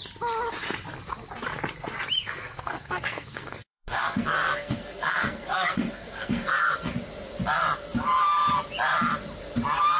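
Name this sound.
goose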